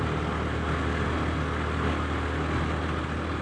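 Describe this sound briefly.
Steady engine and road noise heard from inside a moving vehicle, with a strong low hum and an even rushing noise.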